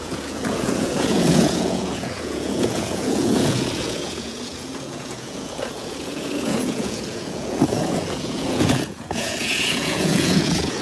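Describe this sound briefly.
Tamiya Mini 4WD cars running laps on a track built from plastic board: a buzzing, rattling mechanical noise that swells and fades again and again as the cars pass close by.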